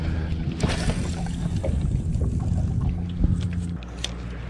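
Low steady hum of a bass boat's bow-mounted electric trolling motor running, growing louder about a second in and changing again near the end. A few light clicks sound over it.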